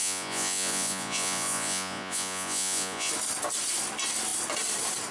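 Toor, chana and urad dal dry-roasting in a pan on low flame, stirred with a wooden spatula: the dry grains rattle and scrape against the pan in repeated sweeps, about one a second.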